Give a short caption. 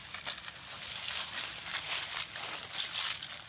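Dry fallen leaves crunching and rustling under footsteps: a continuous crackle that swells and fades unevenly.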